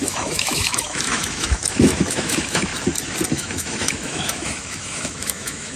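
A knife scaling fish on a wooden board: quick, irregular scraping strokes, with a stronger thump about two seconds in.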